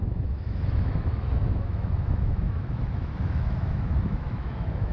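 Wind buffeting the microphone of a moving motorbike, a steady low rumble mixed with the bike's road noise.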